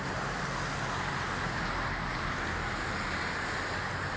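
Steady road traffic noise, an even roar of passing vehicles with a low hum underneath.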